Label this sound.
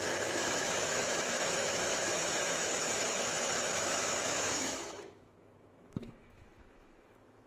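food chopper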